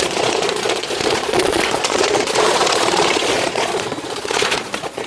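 A group of budgerigars chattering and warbling, a steady stream of many short, quick chirps and squeaks.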